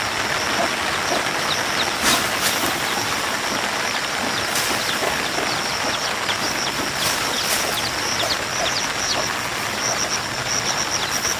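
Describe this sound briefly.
Peanut plants being pulled up by hand: leaves rustling, with a few sharp snaps as the roots come out of the soil, over a steady high-pitched buzz.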